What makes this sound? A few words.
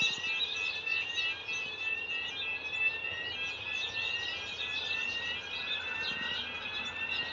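diesel locomotive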